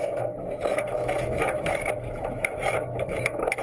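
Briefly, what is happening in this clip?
Underwater bubbling and rapid crackling, picked up by a submerged camera, from a diver wet welding in a flooded tank.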